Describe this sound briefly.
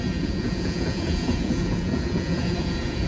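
Freight train of autorack and covered hopper cars rolling past close by.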